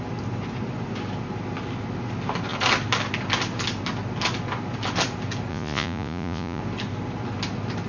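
Crunching of a crisp Japanese rice cracker (senbei) being bitten and chewed: irregular sharp crunches, thickest in the middle, over a steady low hum.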